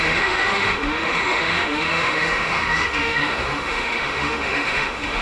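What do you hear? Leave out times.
Kawasaki JS550 stand-up jet ski's two-stroke twin engine running under way, its pitch rising and falling over and over with the throttle, over the rush of water from the hull.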